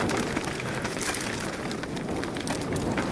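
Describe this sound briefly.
Mountain bike rolling downhill on a dirt forest trail: tyres running over dry leaves and twigs with a continuous rumble, and frequent small clicks and rattles as the bike goes over bumps.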